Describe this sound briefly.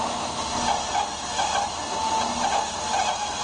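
Bandsaw fitted with a half-inch, 4-teeth-per-inch Timber Wolf blade resawing a thick wooden block. The cut makes a steady hissing noise that wavers as the block is fed through.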